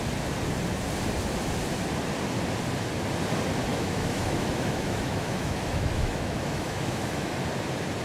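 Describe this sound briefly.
Rough sea: waves breaking and surf rushing in a steady, dense wash of sound, with gusts of wind on the microphone rising and falling underneath.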